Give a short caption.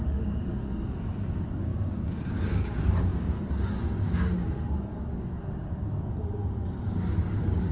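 Deutsche Bahn ICE high-speed train pulling out of a station and picking up speed, its cars rolling past close by with a low rumble that grows steadily louder.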